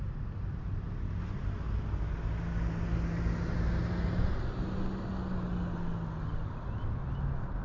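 A motor vehicle driving past, its engine hum and tyre noise swelling about halfway through and then fading, over steady traffic noise.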